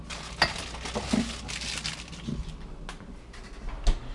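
Condiment bottles and jars knocking and clinking as they are shifted about on a fridge shelf: a handful of scattered knocks, the loudest near the end.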